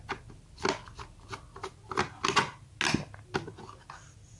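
A Phillips screwdriver backs the small screw out of the plastic battery-compartment cover on a Tefal bathroom scale, and the cover is then handled. The sound is a series of light, irregular clicks and scrapes of metal on plastic.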